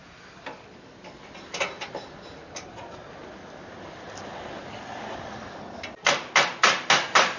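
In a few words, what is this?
hammer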